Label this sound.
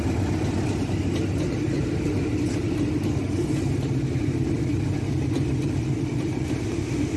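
train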